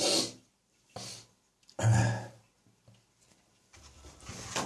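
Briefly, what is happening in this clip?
A person coughing and clearing the throat of catarrh left behind by a chest infection that is clearing up. The sounds come as separate bursts.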